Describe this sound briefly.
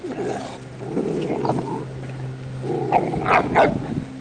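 Bulldog and small dogs growling as they play-fight.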